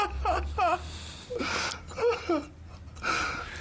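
Men laughing in a high-pitched, wheezing way: short squealing bursts that fall in pitch, broken by breathy gasps for air.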